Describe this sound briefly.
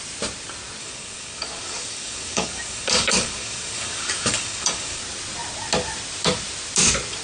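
A hammer tapping a drift to drive a taper roller bearing's inner race down onto a mill spindle through a slotted old bearing race. The taps are sharp and metallic.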